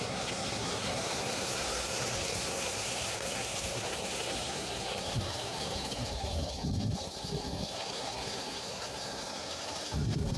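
Creek water running with a steady rushing hiss. A few low thumps of wind on the microphone, the strongest about seven and ten seconds in.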